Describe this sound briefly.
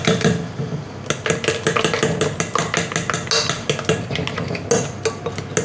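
A metal utensil stirring and beating batter in a glass bowl, clinking against the glass in quick strokes.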